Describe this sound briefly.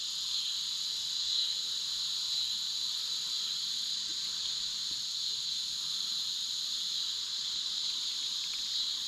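Steady, high-pitched chorus of insects.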